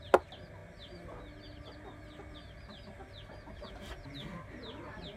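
Two sharp machete chops into a green branch on a wooden log just after the start, then a run of high, falling bird cheeps, about three a second.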